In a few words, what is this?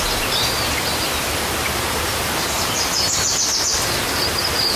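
birds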